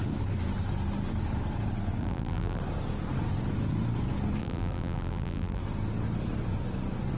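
A motor vehicle's engine running steadily at low revs, a low, uneven rumble.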